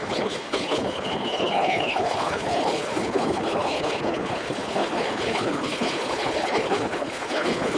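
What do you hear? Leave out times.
Train of old-type passenger coaches hauled by steam locomotive C61 20, heard through an open coach window: steady running noise with the clatter of wheels over rail joints.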